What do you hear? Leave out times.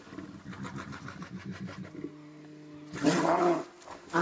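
A large wild animal roaring.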